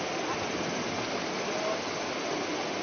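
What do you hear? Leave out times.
River water rushing steadily, an even hiss with no breaks.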